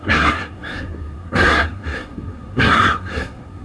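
A man breathing hard in rhythm with push-ups: a forceful breath about every 1.3 seconds, one per rep, each followed by a shorter, softer breath.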